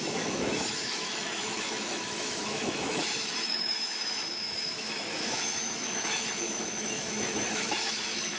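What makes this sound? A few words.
train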